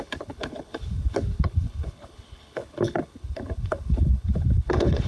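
A metal teaspoon stirring coffee in a mug, clicking irregularly against the mug's sides.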